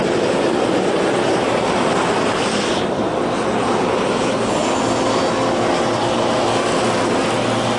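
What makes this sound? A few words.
gas torch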